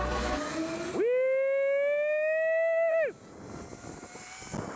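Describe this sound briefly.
Zipline trolley pulleys whining along the steel cable.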